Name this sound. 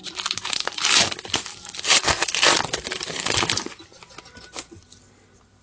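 booster pack wrapper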